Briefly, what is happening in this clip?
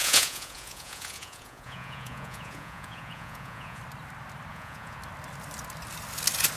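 Footsteps in dry leaves and twigs: uneven rustling, crackling steps.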